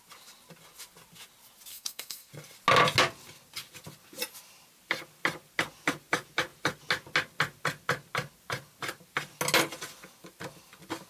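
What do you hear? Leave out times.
Kitchen knife slicing button mushrooms on a wooden chopping board, a quick series of taps as the blade meets the board.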